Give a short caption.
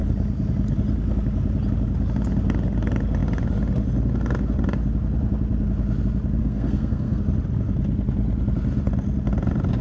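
Can-Am XMR 1000 ATV's V-twin engine running at a steady pitch while riding.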